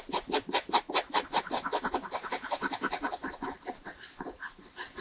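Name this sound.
ballpoint pen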